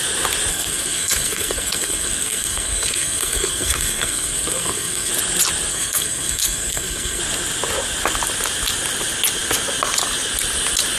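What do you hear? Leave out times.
Close-up eating sounds: wet lip smacks and sharp, irregular clicks and crackles as roasted frog is pulled apart with the fingers and chewed. Under them runs a steady high-pitched insect drone.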